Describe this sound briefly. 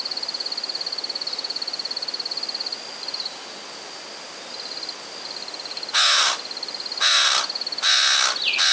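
Male magnificent bird-of-paradise calling: two single sharp notes.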